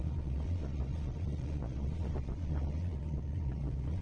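Motorboat engine running steadily under way, a constant low hum, with wind buffeting the microphone.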